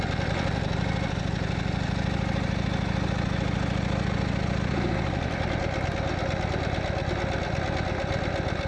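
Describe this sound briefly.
The 1985 Harley-Davidson Sportster 1000 Ironhead's V-twin engine running steadily.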